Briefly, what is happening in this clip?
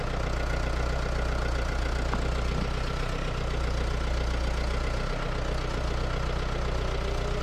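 Tractor engine running steadily under load while towing a grain auger, heard from the cab.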